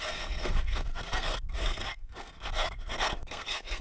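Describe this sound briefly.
Small petrol engine of a yard power tool running, its pitch wavering up and down as it works under changing load.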